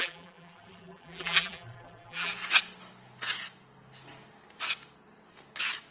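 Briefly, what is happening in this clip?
Hands pressing and rubbing marinated chicken fillets into dry flour in a large metal pan.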